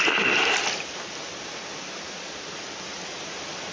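Steady rush of flowing stream water, with a short burst of splashing in the first second as a hooked brown trout thrashes at the surface beside the angler's hand.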